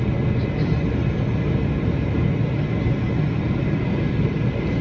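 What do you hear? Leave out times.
Steady cabin noise inside a Boeing 777-300 in flight: an even, low rumble of the jet engines and the air rushing past, with no change in pitch or level.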